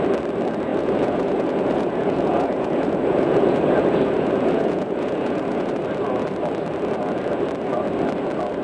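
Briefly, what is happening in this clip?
Steady road noise inside a car cruising on a freeway: tyre and engine noise heard through the cabin.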